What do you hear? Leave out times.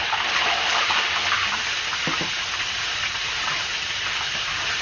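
A cow's foot frying in hot oil in a wok.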